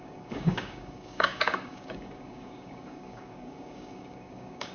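Light clicks and knocks of tools and chainsaw parts being handled on a work table as the saw is taken apart: a soft thump just under a second in, a quick cluster of sharp clicks about one and a half seconds in, and a single click near the end.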